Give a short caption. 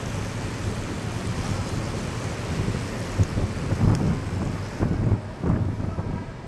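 Track bikes passing on a wooden velodrome track.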